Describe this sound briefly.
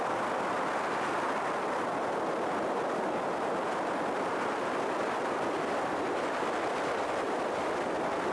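Strong wind blowing across the camera microphone.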